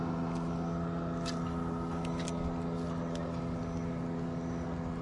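An engine running at a steady, unchanging pitch, a constant drone, with a few light clicks in the first half.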